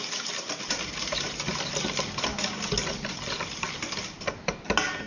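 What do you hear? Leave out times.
A utensil beating melted butter, sugar, salt and an egg together in a mixing bowl.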